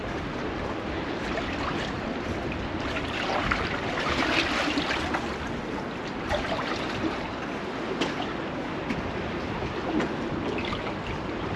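Small waves lapping and washing against jetty pilings: a steady rush that swells and eases, loudest about three and a half to four and a half seconds in, with a few short sharper splashes.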